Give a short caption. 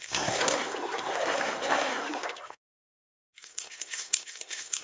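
Wet slithering foley for an eel sliding over rock and mud: rapid moist clicking and crackling.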